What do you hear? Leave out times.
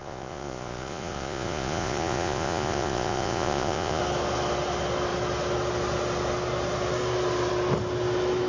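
Bobcat 963 skid steer's Perkins four-cylinder diesel running steadily under load as the machine drives and works its loader.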